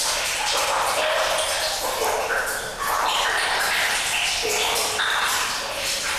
Esch-sur-Alzette, Luxembourg - Deep mine
Sounds of friends walking and after, general overview of the tunnel sounds. We are in the green layer, the most deep place of the mine. Probably nobody went in this place since 80 years, as it's far and difficult to access.